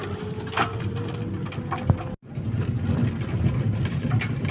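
Rumble and rattle of a small open-sided passenger vehicle riding along a village road, with a faint steady whine and a couple of knocks. The sound drops out for a moment about halfway.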